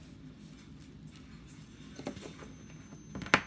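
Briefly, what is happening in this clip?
Small hard-plastic toy figure being handled and set down on a wooden tabletop.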